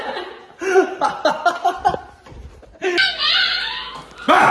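A run of short, pitched vocal bursts, several a second, then a sudden loud startled scream near the end.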